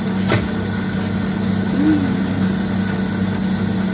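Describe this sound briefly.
Steady low mechanical hum of a running kitchen appliance, with a few scattered clinks of pans and lids on a gas stove.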